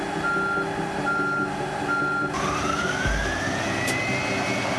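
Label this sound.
wheel loader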